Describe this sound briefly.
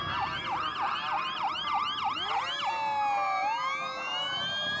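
Several emergency-vehicle sirens on passing fire apparatus sounding at once.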